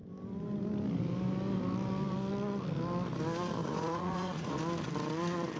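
Arctic Cat 800 snowmobile's two-stroke engine running hard as the sled is ridden across sand, fading in at the start, then rising and falling in pitch over and over from about halfway through as the throttle works.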